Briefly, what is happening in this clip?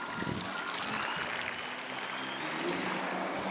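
Radio-controlled model boat running on open water: a thin motor whine that drifts in pitch as the boat moves, over the steady wash of its wake on the water.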